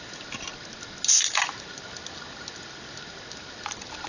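Ring-pull of an aluminium drink can opened: a sharp crack and hiss of escaping gas about a second in, lasting under half a second.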